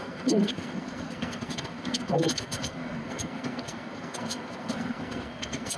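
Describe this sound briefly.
Small metal clicks and taps of a CAV diesel injector pump's parts being handled and fitted by hand during reassembly, in quick clusters with pauses between, over a steady low hum.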